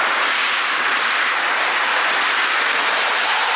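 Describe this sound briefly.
Road traffic passing: steady tyre noise from cars and vans on the road, swelling and easing as each vehicle goes by.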